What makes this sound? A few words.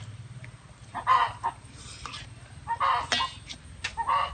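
noodle slurping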